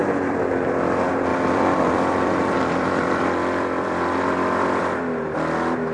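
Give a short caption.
Kart cross buggy's Citroën 2CV 602 cc air-cooled flat-twin engine, heard on board, running hard under load.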